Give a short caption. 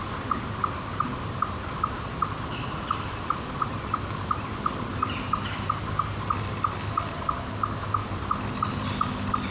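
An animal calling without a break.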